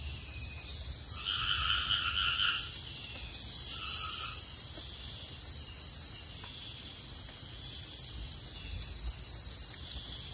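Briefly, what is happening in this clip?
Steady high insect chorus pulsing rapidly.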